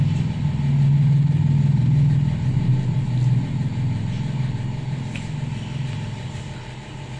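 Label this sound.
rumble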